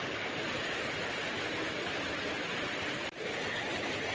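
Steady rush of a rocky mountain stream, with a momentary gap a little over three seconds in.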